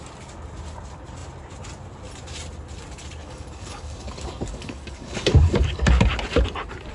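A quick run of heavy, dull thumps and knocks on wooden steps and deck boards, lasting about a second and starting about five and a half seconds in. Before them, only faint rustling and ticks.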